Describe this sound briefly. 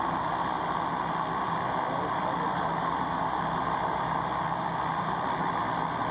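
An OV-10 Bronco's twin Garrett T76 turboprop engines running steadily on the ground, the turbine and propeller sound unbroken and loud.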